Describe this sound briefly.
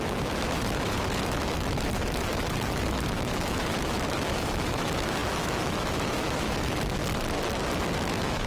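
Powerboat running flat out through chop: a loud, steady rush of wind blasting the bow-mounted microphone, mixed with hull and water noise.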